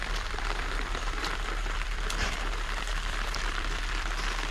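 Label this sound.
rain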